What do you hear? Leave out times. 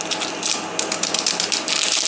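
Instant ramen being cooked in a pot on a gas stove.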